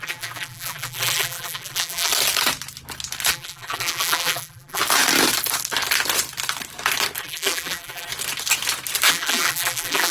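Clear plastic bag crinkling and rustling as it is handled and worked open, in irregular bursts, the loudest about halfway through and near the end.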